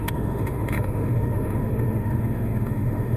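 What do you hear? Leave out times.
A car driving, its engine and road noise a steady low rumble, the engine note slowly rising and falling with the road.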